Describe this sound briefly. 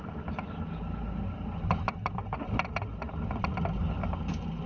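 Fishing boat's engine idling with a steady low drone.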